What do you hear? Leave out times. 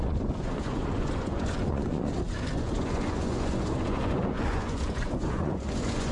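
Wind buffeting the microphone on a fast mountain-bike run, a steady loud rush, broken by frequent short knocks and clatter from the bike going over rough trail.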